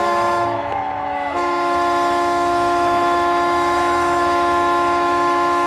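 Several horns sounding together in long held blasts, forming a loud chord of steady tones. One horn drops out a little over half a second in and comes back about a second later.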